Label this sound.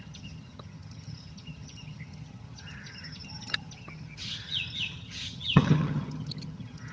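bird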